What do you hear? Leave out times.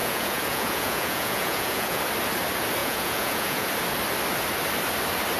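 Heavy rain falling steadily, an even unbroken hiss with no thunder.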